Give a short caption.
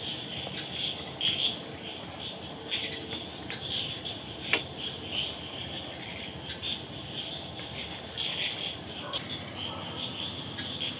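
Crickets chirping in a steady, high-pitched trill.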